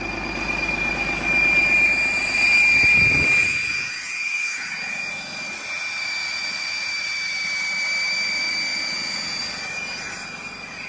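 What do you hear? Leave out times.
A 2009 Detroit Diesel DD15 14.8-litre diesel engine running steadily on a test run, with a steady high-pitched whine over its low running note.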